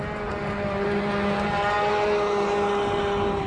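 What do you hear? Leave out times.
Traxxas Blast RC boat's 20-turn electric motor and propeller whining steadily at speed.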